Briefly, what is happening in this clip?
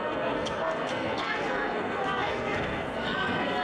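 A basketball being dribbled on a hardwood gym floor, a string of bounces, under the steady chatter and calls of a crowd in a large gym.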